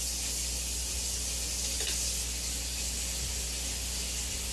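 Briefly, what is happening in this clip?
Aquarium air system running: a steady low hum with the hiss of air bubbling through sponge filters.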